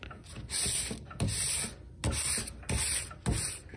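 Sandpaper on a sanding block rubbed across a flat engraved brass dial plate in about five hissing strokes, scouring off the remaining tarnish so the silvering will take.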